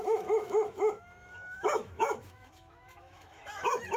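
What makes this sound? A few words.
animal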